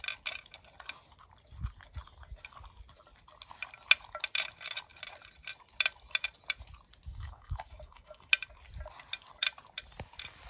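A dog eating from a plastic slow-feeder bowl: an irregular run of crunches and sharp clicks of chewing and of its teeth and food knocking against the bowl, with occasional dull knocks.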